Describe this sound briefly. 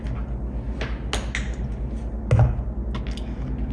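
A plastic honey squeeze bottle being handled over a cutting board.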